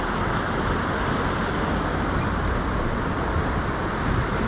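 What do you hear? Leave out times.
Steady rush of fast whitewater rapids around an inflatable raft, with a low rumble of wind on the microphone.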